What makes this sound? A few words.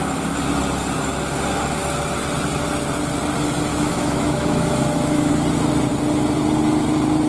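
truck engine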